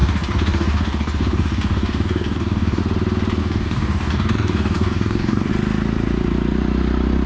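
Jawa Perak motorcycle's single-cylinder engine running steadily with an even exhaust pulse, cutting off suddenly near the end.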